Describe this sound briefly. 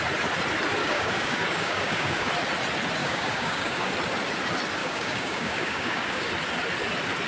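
Waterfall pouring over rock ledges into a pool: a steady rush and splash of falling water.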